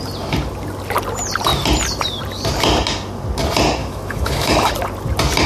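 Kitchen knife slicing thin cuts into a raw potato, with a crisp crunch through the flesh and a knock at the bottom of each stroke about once a second. Two short, high falling squeaks come about one and a half seconds in.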